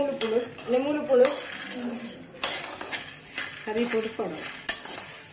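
A metal spoon stirring and scraping peanuts being roasted in an aluminium kadai: the nuts shuffle and rattle against the pan, with sharp scrapes and clinks of the spoon on the metal.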